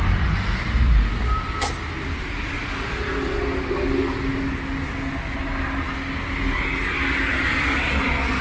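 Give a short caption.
Street traffic.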